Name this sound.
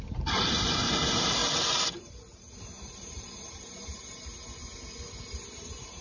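steam valve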